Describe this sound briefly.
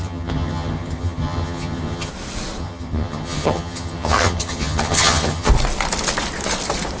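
A trading-card hobby box being opened and its wrapped card packs handled.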